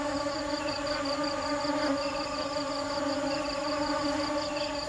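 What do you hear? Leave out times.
Honeybees buzzing in a steady, even drone around flowers. A fast high insect trill comes and goes above the hum.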